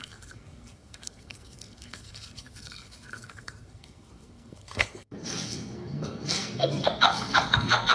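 Broom bristles sweeping a hardwood floor in quick rhythmic strokes, about six a second, getting louder from about five seconds in. Before that there are only faint small sounds.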